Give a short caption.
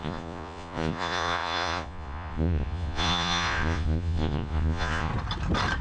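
Rubbish being rummaged through by hand in a plastic wheelie bin: plastic drink bottles, cardboard packaging and bags clattering, knocking and crinkling in an irregular run of clinks and thuds.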